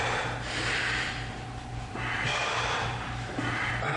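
Forceful breathing from a man lifting a barbell in a close-grip bench press: three hard breaths about a second or more apart, in time with the reps. A faint steady hum lies underneath.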